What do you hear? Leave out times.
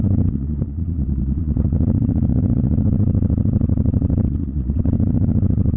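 Triumph Scrambler 1200 XC's parallel-twin engine and exhaust, heard from the rider's seat, running at low revs with several brief gear changes.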